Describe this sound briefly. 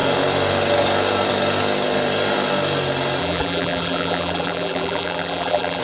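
Tomos push mower's UMO petrol engine running under load as it cuts long grass, its pitch wavering up and down as the load changes.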